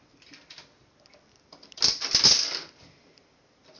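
Bottle cap batted by a kitten, skittering and clattering across the bathtub floor in a quick run of sharp clicks about one and a half seconds in, with a few light taps before it.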